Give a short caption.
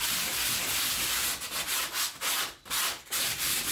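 Sandpaper rubbed by hand over rough wooden plank walls, a coarse sanding to take off splinters and rough spots.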